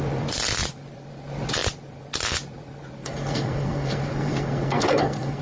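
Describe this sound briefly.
Wire-feed MIG welder plug-welding a steel trunk-drop panel.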